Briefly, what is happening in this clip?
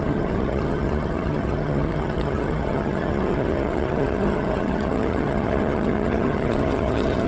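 Lyric Graffiti e-bike riding along a wet, slushy road: the electric motor whines over a steady rush of wind and tyre noise.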